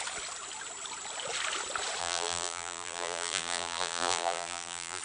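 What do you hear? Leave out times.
Shallow stream trickling over stones, in uneven splashy surges.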